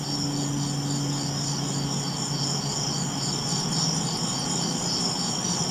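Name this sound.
insects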